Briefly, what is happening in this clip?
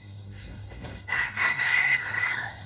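Chickens in a pen: chicks peeping high and thinly throughout, with hens clucking.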